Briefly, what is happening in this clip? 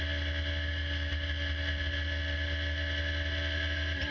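Radical SR3 RS's motorcycle-derived four-cylinder engine at high revs under full throttle, heard from the cockpit.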